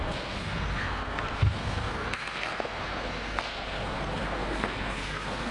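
Ice hockey play in a rink: a steady hiss of skates and arena noise, with scattered sharp clacks of sticks and puck and a single thud about one and a half seconds in.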